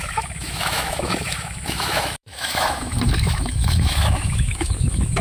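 Water being bailed by hand from a shallow pit with a plastic bucket: repeated scoops, sloshing and splashes as the water is thrown out. The sound cuts out for a moment about halfway through.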